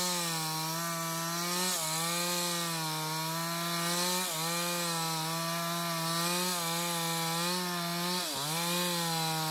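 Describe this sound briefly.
Chainsaw running at full throttle while cutting through wood.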